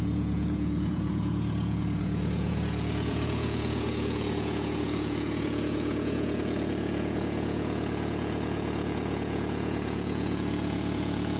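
Car engine idling steadily while connected by jumper cables to recharge a van's dead battery, its idle easing slightly lower about three and a half seconds in.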